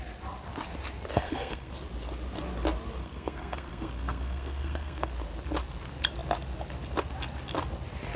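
Close-miked chewing, with irregular wet clicks and lip smacks, of a person eating chicken feet pickle and rice by hand. A steady low hum runs underneath.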